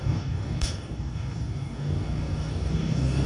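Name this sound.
torch lighter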